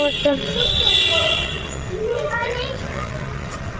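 A person's voice making drawn-out, wordless sounds in a few spells, over a steady low outdoor rumble.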